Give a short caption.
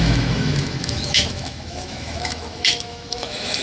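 Plastic wrapping film being wound and pressed around a grapevine graft by hand, with soft rustles and a few small clicks.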